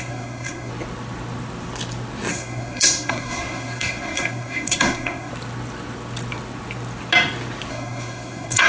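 Close-up eating sounds: chewing on a mouthful of roasted fish and vegetables, with scattered short wet smacks and clicks, the loudest near the end.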